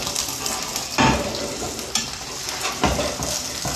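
An egg frying in a pan, a steady sizzle, with a spatula knocking and scraping against the pan a few times, the sharpest knock about a second in.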